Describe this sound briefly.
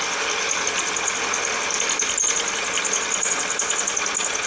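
Vertical milling machine running with an end mill taking a 0.050-inch-deep pass to mill a wrench flat on a round part.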